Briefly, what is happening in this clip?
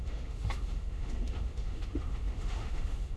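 Cabin noise of a Toyota FJ Cruiser crawling along a rough dirt forest track: a steady low rumble of engine and tyres, with occasional knocks and rattles over the bumps.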